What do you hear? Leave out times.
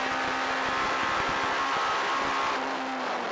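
Peugeot 106 GTi's four-cylinder engine on Jenvey individual throttle bodies, heard from inside the cabin, running hard at high revs on track.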